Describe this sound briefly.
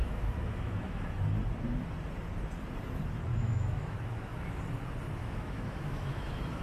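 Road traffic on a busy city street: cars and other vehicles passing close by with a steady rumble of engines and tyres.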